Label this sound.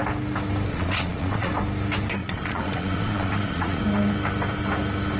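tumble dryer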